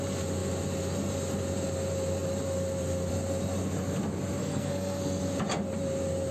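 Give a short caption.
Huina 1594 RC excavator's electric motors and gearboxes whirring steadily as it digs and moves, with a constant high-pitched whine over a low drone and a few faint clicks.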